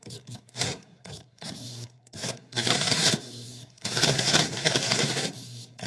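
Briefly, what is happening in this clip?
Power drill driving a hole saw into the wooden deck boards of a utility trailer.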